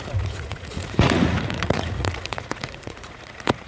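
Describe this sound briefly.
Aerial firework shells bursting overhead.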